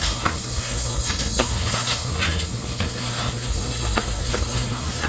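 Outdoor basketball court sound: a steady hiss with scattered sharp knocks from a basketball being dribbled on the asphalt and shot at the rim.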